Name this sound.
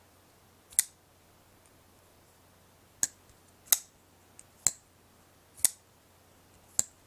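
folding knife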